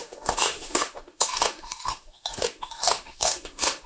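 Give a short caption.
Close-miked chewing and crunching of soy-sauce-marinated raw crab (ganjang gejang), the shell bitten along with the meat.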